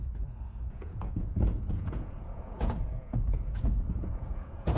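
Pro scooter rolling over concrete skatepark ramps, its wheels giving a steady low rumble, with several sharp clacks and thuds as the scooter knocks against the ramp and lands.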